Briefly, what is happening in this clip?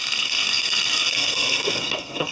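Chicken thigh pieces, eggplant and green peppers sizzling and crackling in oil in a frying pan.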